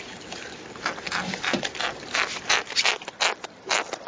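A freshly landed triggerfish chomping its teeth, heard as a ragged run of short sharp clicks and scrapes that starts about a second in.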